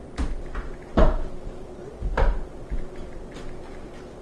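About four separate knocks and clacks of objects being handled, the loudest just over a second in, over a faint steady hum.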